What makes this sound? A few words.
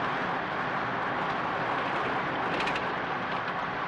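jet engine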